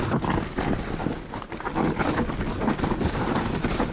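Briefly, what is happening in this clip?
Commencal Meta SX V4 enduro mountain bike descending a rough dirt trail: wind rushing on the chest-mounted camera's microphone over tyre noise and a constant run of knocks and rattles from the bike going over rocks and roots.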